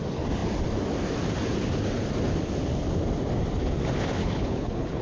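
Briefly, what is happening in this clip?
Sea waves breaking and washing over shoreline rocks in a rough sea, coming in uneven surges, with wind buffeting the microphone.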